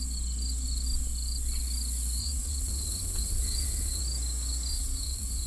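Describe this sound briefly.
Field insects chirping steadily.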